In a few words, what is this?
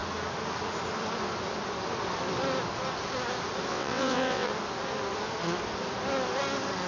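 honey bee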